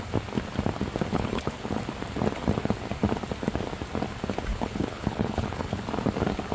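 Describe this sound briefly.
Heavy rain falling steadily on stone slabs and forest leaves: a dense, even hiss of drops that does not let up.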